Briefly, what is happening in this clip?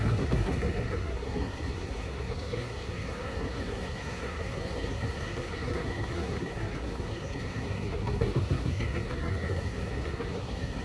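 Long container freight train passing at speed, its wagon wheels clattering steadily over the rail joints with a faint steady ringing tone under the rumble.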